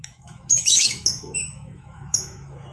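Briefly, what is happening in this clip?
Two caged lovebirds, a cobalt and a 'Batman' colour variant, calling back and forth with short, shrill chirps that come in quick clusters with brief pauses between them.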